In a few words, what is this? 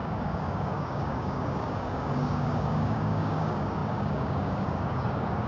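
outdoor ambience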